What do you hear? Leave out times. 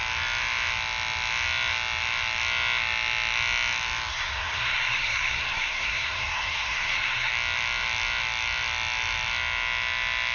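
Small electric pet clipper running with a steady high-pitched hum as it trims the fur on a dog's paw pads.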